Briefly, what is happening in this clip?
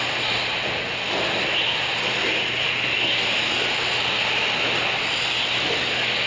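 Several radio-controlled 4WD short course trucks racing on a dirt track: a steady mix of motor whine and hiss, with scattered small knocks.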